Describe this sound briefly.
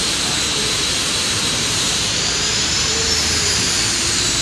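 Steady rushing noise like running machinery, with a faint high whine over it.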